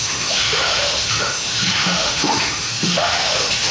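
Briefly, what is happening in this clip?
Water running steadily from a bathroom tap, with uneven splashing under the stream.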